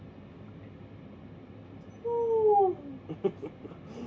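A husky's "awoo": one slightly falling, drawn-out call about two seconds in, followed by a few short vocal sounds.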